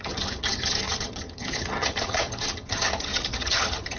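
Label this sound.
plastic wrapper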